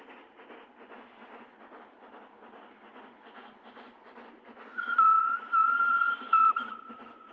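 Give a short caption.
Steam Motor Coach No 1, the 'Coffee Pot', running under steam with a steady rhythm of exhaust chuffs.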